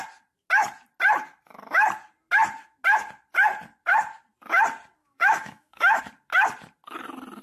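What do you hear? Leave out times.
Small Yorkshire terrier barking over and over.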